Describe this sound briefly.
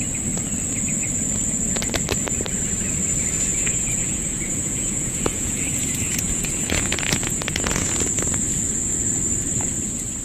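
A steady, high-pitched insect drone over quiet riverside ambience.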